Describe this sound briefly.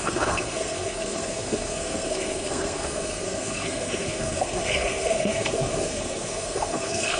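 Steady, muffled rush of creek water heard through a camera held underwater, with a few faint clicks and taps.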